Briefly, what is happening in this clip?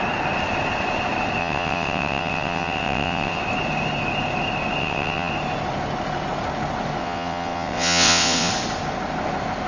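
Fire engine's diesel running steadily.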